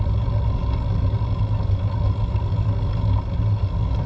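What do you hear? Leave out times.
Steady low rumble of wind and road noise on a bike-mounted GoPro action camera's microphone while riding, with a faint steady hum over it.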